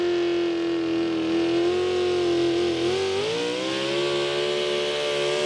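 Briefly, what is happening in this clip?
Pro stock 4x4 pulling truck's engine at full throttle, dragging a weight-transfer sled.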